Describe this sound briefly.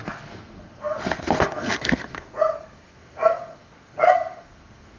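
Small cardboard box being torn open along its perforated strip and its flap pried open: crackling tears, rustles and sharp clicks of the card.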